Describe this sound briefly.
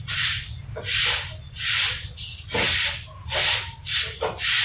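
Broom sweeping a concrete yard.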